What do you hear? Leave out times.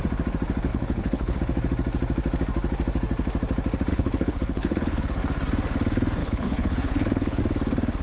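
KTM 690 Enduro R's single-cylinder engine running as the bike is ridden off-road at low revs, the engine note rising and falling a couple of times with the throttle.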